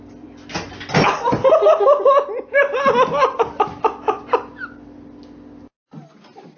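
A sharp thud about half a second in as the cat jumps down from the range hood, then a person laughing hard in quick repeated bursts for several seconds. A steady low hum runs underneath and cuts off suddenly about five and a half seconds in.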